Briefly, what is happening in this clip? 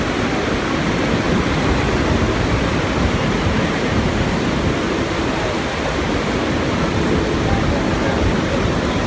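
Steady road and wind noise inside a car driving along a highway.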